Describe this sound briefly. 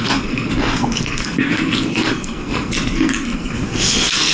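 Close-up eating sounds: irregular wet smacks, clicks and chewing as pork trotters and dal with rice are eaten by hand, with a few longer slurping bursts.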